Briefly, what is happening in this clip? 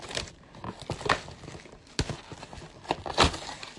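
Plastic wrap on a trading-card mega box crinkling and tearing, with sharp crackles and snaps as the box is opened and the packs are handled.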